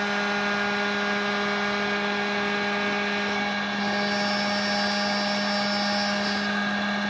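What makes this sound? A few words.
CNC router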